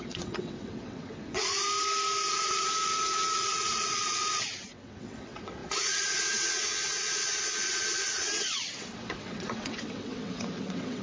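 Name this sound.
electric drill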